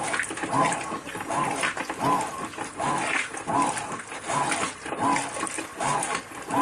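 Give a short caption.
Electrolux Ecologic 12 kg (LEC12) top-load washing machine in its wash agitation, the agitator swinging back and forth through a full tub of towels and bed linen.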